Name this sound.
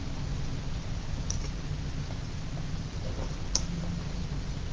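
beads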